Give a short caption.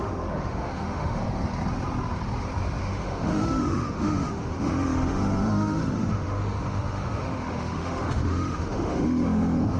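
Dirt bike engine ridden hard off-road.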